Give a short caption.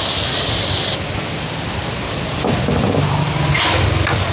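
Aerosol can spraying white foam onto a die-cast toy car.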